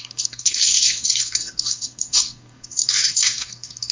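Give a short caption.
Kitchen handling sounds at a counter.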